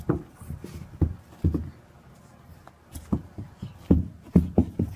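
A small dog's paws thumping on carpet as it runs and pounces: a string of soft, irregular thuds.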